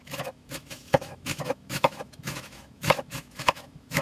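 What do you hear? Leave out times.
Chef's knife cutting an onion on a wooden cutting board.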